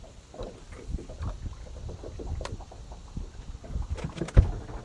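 Irregular knocks, bumps and clicks from people moving about and handling gear in a small fishing boat, with a sharp cluster of clicks and a loud thump about four and a half seconds in.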